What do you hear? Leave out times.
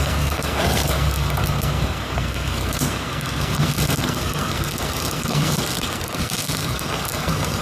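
Footsteps crunching through brush and dry twigs on the forest floor, with irregular snaps and cracks.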